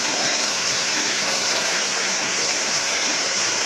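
River rapids: fast-flowing water rushing over rocks in a steady, even wash.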